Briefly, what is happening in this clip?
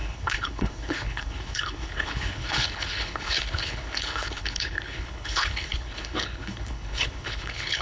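A child chewing a chocolate chip with chocolate cake close to the microphone.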